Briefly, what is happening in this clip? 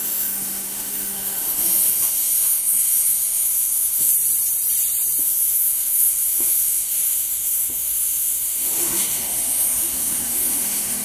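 Open workshop yard background.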